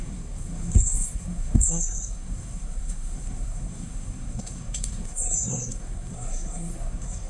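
A small bird calling: a quick run of very high chirps falling in pitch, given twice. There are two soft low knocks early on, over a steady low background hum.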